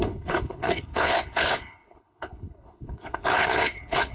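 Socket ratchet clicking in several short bursts as nuts are run down on a tractor wheel, with a pause about two seconds in.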